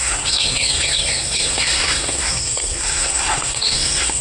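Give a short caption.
Birds chirping in short downward-sweeping calls over a steady, high-pitched insect drone, with a few sharp clicks.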